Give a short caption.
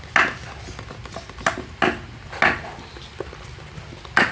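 Cleaver chopping small fish (climbing perch) on a wooden block.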